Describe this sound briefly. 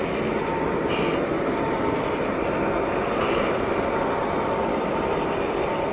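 G-scale model freight train running on an outdoor garden railroad.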